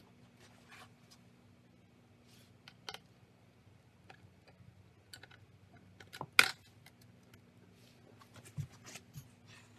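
Hands handling a laptop and a screwdriver: scattered small clicks and scrapes, with one sharp loud click about six and a half seconds in.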